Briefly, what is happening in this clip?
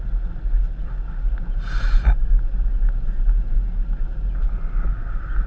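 Wind buffeting the microphone on a moving vehicle, a steady low rumble.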